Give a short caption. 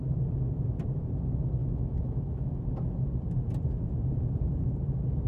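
Steady engine hum and tyre rumble of an SUV driving on a gravel dirt road, heard from inside the cabin, with occasional faint ticks.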